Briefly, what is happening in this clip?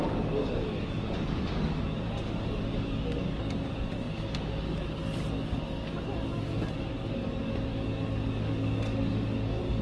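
Steady running noise of a vehicle heard from inside, with a low hum under it and faint, indistinct voices.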